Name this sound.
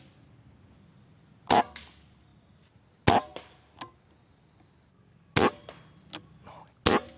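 air rifle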